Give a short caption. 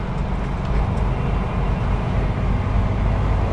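Heavy truck's diesel engine running while driving: a steady low rumble with a whine over it that slowly rises and falls in pitch as the speed changes.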